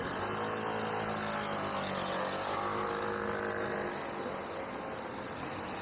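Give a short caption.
A motor vehicle passing by.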